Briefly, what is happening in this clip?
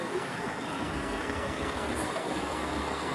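Heavy trucks' diesel engines running at idle, a steady low rumble.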